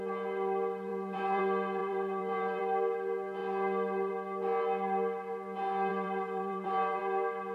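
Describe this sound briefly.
The third bell of a church peal, a single swinging bell cast in 2002, ringing steadily.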